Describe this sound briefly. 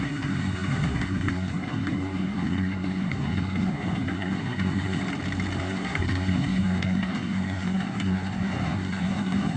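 Rice combine harvester engine running steadily under load, a constant low drone with a regular low throb.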